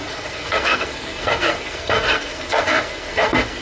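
Kitchen knife cutting cooked beef lung into small cubes on a wooden cutting board: about six separate strokes of the blade against the board, spaced a little under a second apart.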